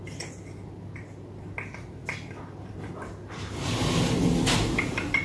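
Citric acid powder poured from a clip-top glass jar into a stainless steel bowl: a soft rushing hiss about three and a half seconds in that lasts a second or so. Faint clicks and taps of the glass jar and its lid come before and after it.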